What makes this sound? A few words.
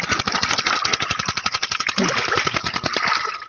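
bird bathing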